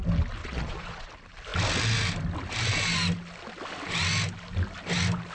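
Outboard motor of a small fishing boat running at low revs, with four short bursts of rushing water noise from the propeller wash, each about half a second long.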